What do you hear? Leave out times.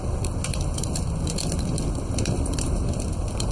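Wood fire crackling, with irregular sharp pops and snaps over a low steady rumble of the flames.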